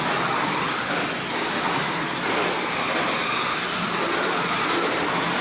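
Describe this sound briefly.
Several radio-controlled 2wd short-course trucks racing on a dirt track: a steady mix of motors whining and rising and falling as the trucks speed up and slow down, and running gear rattling over the dirt. A few sharper knocks from the trucks hitting bumps or the track borders.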